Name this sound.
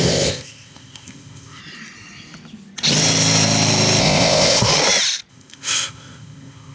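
cordless drill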